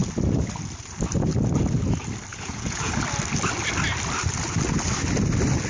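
Wind buffeting the microphone over splashing, trickling pool water as a dog wades through the shallow water.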